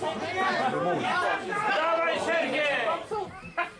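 Spectators chattering, several voices talking over one another. There is a short sharp knock near the end.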